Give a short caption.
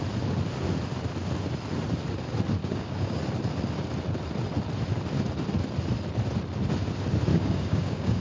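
Steady rush of wind on the microphone with road noise while riding a Honda Forza scooter at speed. The noise is low and even throughout, with no engine note standing out from it.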